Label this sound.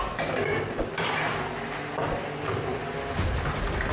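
spoon in pan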